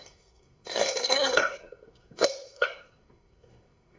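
A small terracotta flower pot is slid down a threaded steel rod into a larger terracotta pot: a grating scrape of clay for about a second, then a sharp clink and a lighter click as it settles.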